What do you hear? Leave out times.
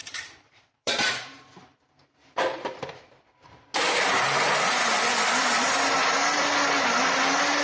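Ideamay heavy-duty commercial blender with ice cubes in the jar: a few short clatters and knocks as the jar is handled.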